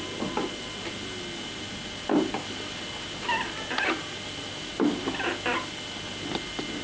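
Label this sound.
child voice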